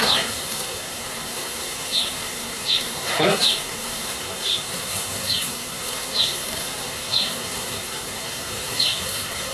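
House sparrows chirping: single short, high chirps about once a second, faint, with one brief louder noise about three and a half seconds in.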